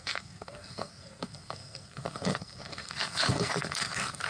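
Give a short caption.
Scattered knocks, clicks and scrapes of a metal trunk being handled and pushed on gravel, with feet shuffling on the gravel.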